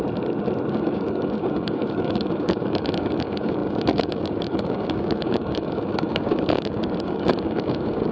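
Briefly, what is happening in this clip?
Steady wind and road noise from a road bicycle being ridden, with many small sharp clicks and rattles scattered throughout.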